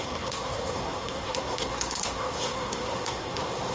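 A few light clicks and ticks of hands pressing aluminum foil tape down onto the LCD panel's metal frame: one about half a second in, a small cluster around two seconds, and one more past three seconds, over a faint steady room hum.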